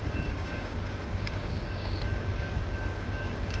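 Low steady rumble of an approaching CSX freight train's diesel locomotives in the distance, with a faint steady high-pitched whine above it.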